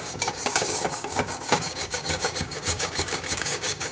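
Pumice stone scrubbing a chrome stove drip pan in quick repeated back-and-forth strokes, scraping off baked-on grease softened with oven cleaner.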